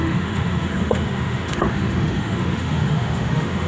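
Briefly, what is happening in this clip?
Steady motor-vehicle engine and road traffic noise.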